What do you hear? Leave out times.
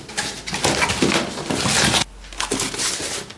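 Gift-wrapping paper on a small present crinkling and tearing as it is unwrapped by hand.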